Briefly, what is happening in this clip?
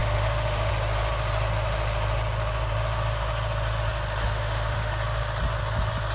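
Belarus 820 tractor's four-cylinder diesel engine running steadily under load while pulling a plough through the field.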